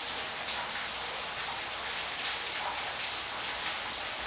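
Steady rushing water of a waterfall: an even hiss that doesn't let up.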